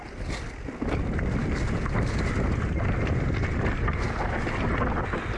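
Wind buffeting the microphone of a camera on a mountain bike descending a rocky dirt trail, with the bike clattering and knocking over rocks and bumps. It grows louder a little under a second in.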